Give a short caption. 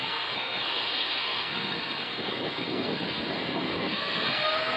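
Boeing 777-300ER's GE90-115B turbofan engines spooling up to takeoff thrust.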